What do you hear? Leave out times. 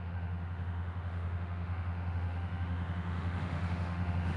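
Diesel freight locomotives running steadily, growing louder as they approach.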